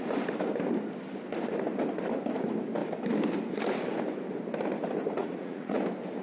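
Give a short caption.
Many fireworks and firecrackers going off at once: a dense, continuous rumble of pops and bangs.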